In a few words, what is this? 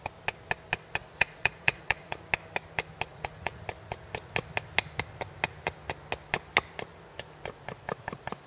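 hatchet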